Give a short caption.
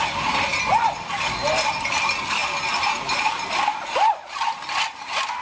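Many cowbells worn by running carnival devil dancers clanging and jangling continuously. A heavy iron chain drags and clinks on the pavement, and voices call out now and then.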